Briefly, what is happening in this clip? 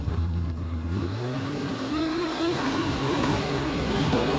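Lifted mud-bog race truck's engine at full throttle through a mud pit.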